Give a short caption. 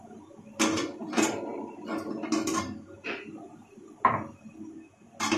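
Metal idli plates knocking and clinking against the steamer pot as the filled idli stand is lowered in and settled.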